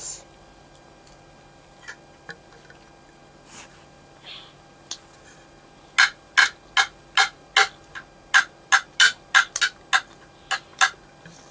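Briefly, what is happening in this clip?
Close-miked eating sounds.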